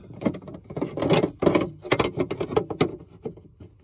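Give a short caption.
Repeated sharp plastic clicks and knocks as the Toyota Tundra's cabin air filter access cover is pushed and worked into its slot behind the glovebox. It will not seat because it is being pushed too hard.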